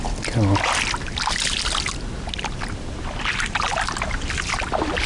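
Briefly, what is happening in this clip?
Wading through shallow water over sand.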